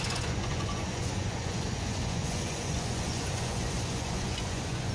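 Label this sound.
sewing machine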